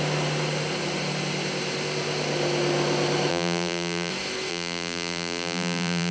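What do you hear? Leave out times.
Voortman V310's milling spindle cutting a blind hole in steel plate: a steady machining hiss over a low hum.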